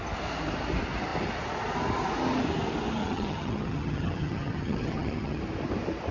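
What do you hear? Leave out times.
City street traffic: a steady wash of passing vehicles.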